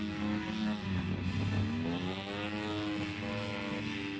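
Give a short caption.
Radio-controlled aerobatic model airplane's engine running through manoeuvres.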